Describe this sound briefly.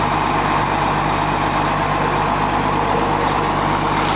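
Diesel engine of a Sterling L7501 asphalt distributor truck running steadily.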